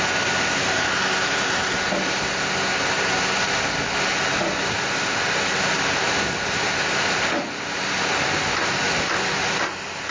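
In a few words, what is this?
diesel engine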